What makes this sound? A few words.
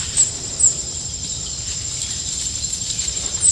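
chicken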